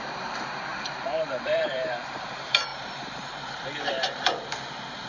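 Two sharp metallic clinks, about a second and a half apart, from a steel cross lug wrench being set on and worked against a trailer wheel's lug nuts.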